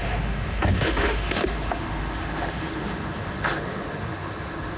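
Door of a 2013 Dodge Ram 1500 crew cab pickup shut with a loud, heavy thud about a second in, then a second, sharper knock just after, over a steady low background noise.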